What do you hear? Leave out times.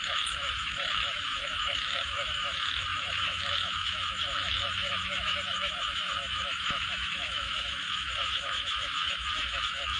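Dense chorus of many frogs calling together after rain: an unbroken mass of croaks with a lower layer of fast, rhythmically repeated calls.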